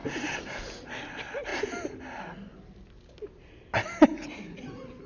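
Soft laughter and low murmured voices, with a short, louder vocal sound, a laugh or cough, about four seconds in.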